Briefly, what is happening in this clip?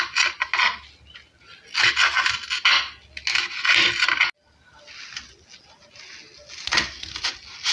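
Kitchen knife slicing red bell pepper into strips on a glass cutting board.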